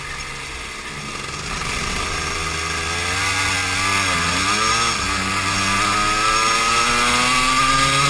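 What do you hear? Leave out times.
Go-kart engine heard on board at racing speed, its pitch rising under acceleration and dropping away where the driver lifts for corners.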